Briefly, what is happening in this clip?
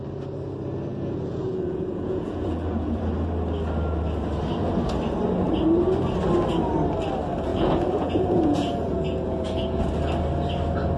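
The inside of a New Flyer XN40 city bus under way: the drone of its Cummins Westport L9N natural-gas engine and Allison B400R transmission.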